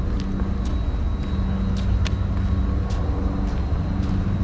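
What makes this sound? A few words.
machine hum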